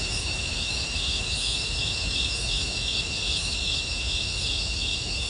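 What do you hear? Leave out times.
Steady chorus of night insects, crickets trilling in many overlapping voices, with a separate high-pitched chirp repeating at short, even intervals.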